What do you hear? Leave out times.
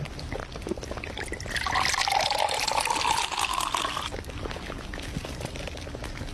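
A blender running.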